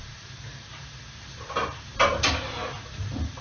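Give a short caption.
Kitchen cupboard doors and dishes knocking and clattering: about half a dozen sharp knocks.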